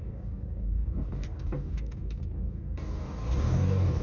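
Low, steady rumble of a slow-moving Honda City's engine and tyres heard from inside the closed cabin, with a few light clicks. About two and a half seconds in, brighter outside traffic noise comes in through the open driver's window.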